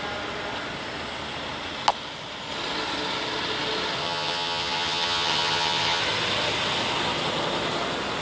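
Semi-truck tractor-trailer driving past, a steady rush of engine and tyre noise that swells as it comes close. A single sharp click about two seconds in.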